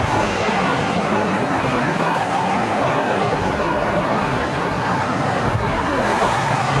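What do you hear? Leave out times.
City street traffic: cars and buses passing, their engine hum swelling and fading as each goes by.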